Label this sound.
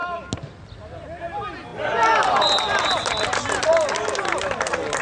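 crowd cheering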